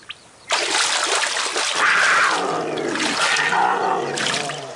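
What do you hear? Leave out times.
Puma cubs and a young black bear fighting: long bouts of harsh hissing and snarling.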